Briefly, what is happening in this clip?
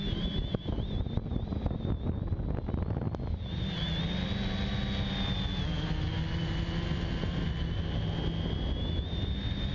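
FPV quadcopter's electric motors and propellers whining, heard from the onboard camera, the pitch wavering up and down with throttle.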